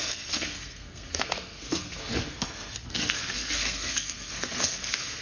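Plastic bubble-wrap packaging crinkling and rustling in irregular crackles and scrapes as a parcel is torn open and a cardboard box pulled out of it.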